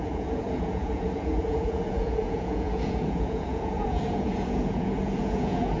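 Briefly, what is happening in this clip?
Kita-Osaka Kyuko 9000 series electric train running through a tunnel, heard from inside the front car.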